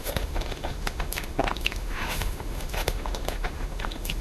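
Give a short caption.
Close-miked biting and chewing of a cream puff: many sharp, crackly mouth clicks as the pastry is bitten and chewed.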